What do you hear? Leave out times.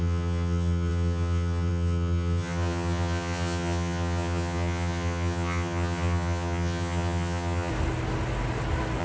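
Riverboat's diesel engine running with a steady low drone.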